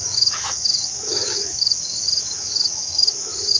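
Insects chirping in a steady rhythm, about two chirps a second, over a continuous high insect hiss.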